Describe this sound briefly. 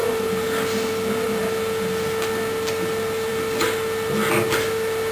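A steady electrical hum on the recording: one constant mid-pitched tone over a faint hiss.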